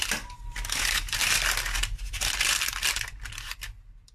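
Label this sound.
baking paper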